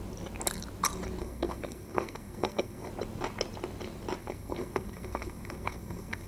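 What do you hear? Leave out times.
A person chewing a mouthful of fried pirozhok close to the microphone, with many small irregular mouth clicks and smacks over a faint steady hum.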